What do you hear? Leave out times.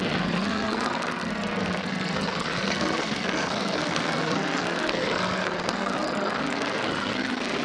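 Autocross race car engines revving and accelerating on a dirt track over a steady low engine drone.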